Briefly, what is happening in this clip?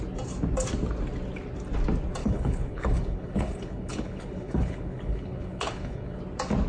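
A spoon stirring cooked macaroni and cream cheese in a stainless steel pot: wet squishing with irregular taps and scrapes of the spoon against the pot.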